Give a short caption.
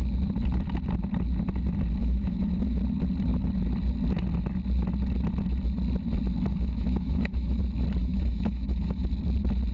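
Loud, steady low rumble of an electric-assist mountain bike rolling over a rocky dirt trail, recorded close up on the handlebars, with frequent small jolts and rattles from the rough ground.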